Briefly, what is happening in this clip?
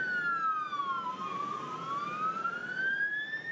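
Emergency sirens on passing fire-service vehicles.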